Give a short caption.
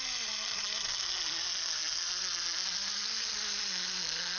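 Electric fish scaler running against a fish's side, stripping off scales.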